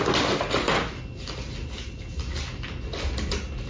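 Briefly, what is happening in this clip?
Irregular rustling and handling noises as things are moved about at a desk, with a few louder knocks.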